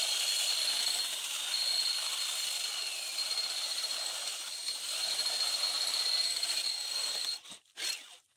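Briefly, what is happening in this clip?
Power tools working a rusty steel tube: an electric drill spins the tube while a Bosch belt sander sands it, the motor whine rising and falling in pitch.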